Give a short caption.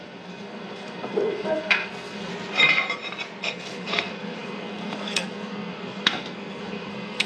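Metal clanking and knocking at irregular intervals, about a dozen sharp strikes, over a steady hum: steel workpieces and tools being handled on a workshop bench.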